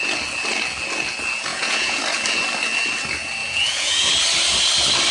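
Handheld electric mixer running, its beaters whirring through thick cheesecake batter with a steady motor whine that steps up to a higher pitch about three and a half seconds in.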